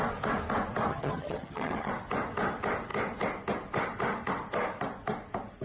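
A heavy cleaver chopping raw meat on a wooden chopping block in quick, even strokes, about four a second, with a brief pause about one and a half seconds in: meat being hand-minced with the cleaver for kebab.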